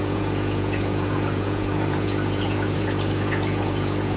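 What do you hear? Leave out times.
Reef aquarium running: water trickling and pouring constantly over a steady low hum from its circulation pumps.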